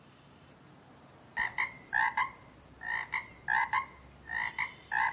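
Toad croaking: six short croaks in three pairs, starting about a second in, over a faint steady hiss.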